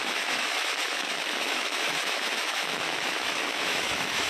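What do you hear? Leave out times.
Heavy rain falling steadily.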